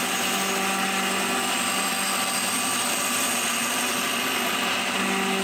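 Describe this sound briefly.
CNC milling machine with an end mill cutting a pocket in a cast iron workpiece: steady spindle and cutting noise.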